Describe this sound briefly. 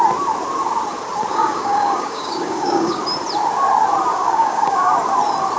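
A large flock of common cranes calling as it circles overhead: a faint, continuous chorus of many overlapping calls. Short, high chirps of small birds come through now and then.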